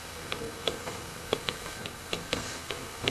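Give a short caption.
Stylus tip clicking and tapping on a tablet screen during handwriting.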